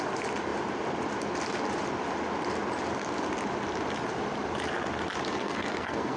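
A steady rushing background noise, with scattered light crinkles and clicks from about four seconds in as plastic packaging is handled.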